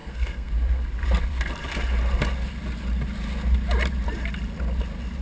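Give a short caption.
Steady low rumble of wind and water against an inflatable boat's hull, with scattered knocks and water splashes as a gaffed fish is worked alongside.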